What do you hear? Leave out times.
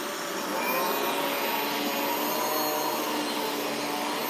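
Riccar upright vacuum cleaner with two suction motors running steadily as it is pushed back and forth over carpet. It makes a constant motor whine with a high steady tone, its lower tones wavering slightly as it moves.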